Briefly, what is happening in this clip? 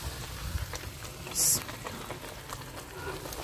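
A steel spoon stirs roasted roti powder into hot desi ghee and sugar syrup in a brass karahi. There is a faint steady sizzle, with a few sharp clicks of the spoon against the pan.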